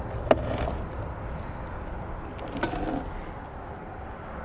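Handling noise in a small fishing boat: a sharp click about half a second in and a softer knock near three seconds, over a steady low rumble.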